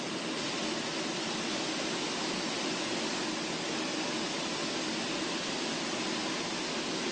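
Bubble washing machine for dates running: a steady rushing of churning water and air, with a low hum underneath.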